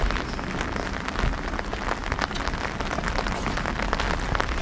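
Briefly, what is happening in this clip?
Steady rain pattering, a dense, even hiss of many small drop impacts.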